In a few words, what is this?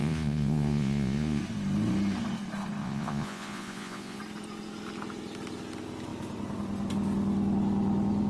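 car engine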